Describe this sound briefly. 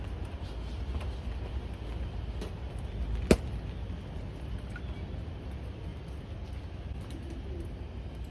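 Footsteps on stone stairs over a low, steady rumble.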